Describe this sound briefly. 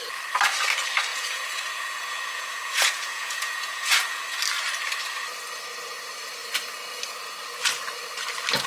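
Steady hiss of water boiling and steaming on the stove, with scattered sharp clinks of utensils and cookware.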